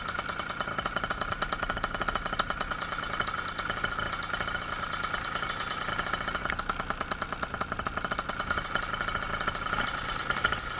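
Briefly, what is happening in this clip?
Paramotor engine running steadily at a constant speed, a fast even pulsing that neither rises nor falls.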